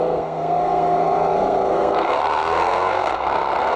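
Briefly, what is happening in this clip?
Exhaust of a 2013 Dodge Charger R/T's Hemi V8 running through a Corsa Xtreme exhaust, heard close to the tailpipes while driving. The engine note climbs in pitch under acceleration and drops sharply, over and over, as at gear changes.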